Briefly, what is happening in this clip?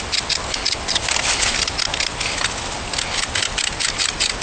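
Mora spoon knife (hook knife) slicing shavings out of the bowl of a trembling aspen spoon.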